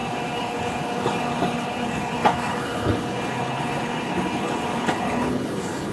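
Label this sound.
electric motor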